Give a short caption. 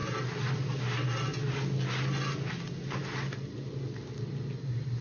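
An oiled paratha frying on a tawa, sizzling, while a spatula scrapes and presses it against the griddle.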